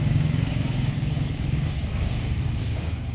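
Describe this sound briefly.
Low, steady engine rumble of street traffic.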